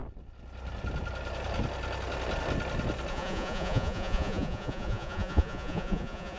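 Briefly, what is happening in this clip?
Cummins diesel engine of a 1989 Freightliner tandem-axle wrecker idling steadily, with a thin high-pitched whine running through it.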